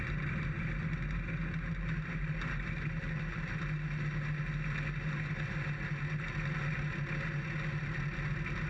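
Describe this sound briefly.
Dirt-track race car's engine running hard at a steady high pitch, heard from inside the cockpit, with only slight rises and dips in revs.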